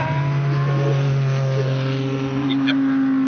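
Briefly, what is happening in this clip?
A GT race car's engine accelerating hard past trackside.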